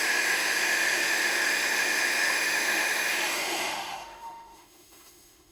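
Revlon 500-watt styling-brush hair dryer running steadily, a rush of air with a steady hum in it. About three and a half seconds in it is switched off and the motor winds down, the hum falling in pitch as the air dies away.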